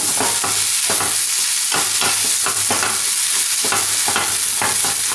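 Onions and garlic sizzling in a nonstick frying pan while a wooden utensil stirs them, scraping and tapping against the pan in irregular strokes about twice a second. The stirring stops shortly before the end.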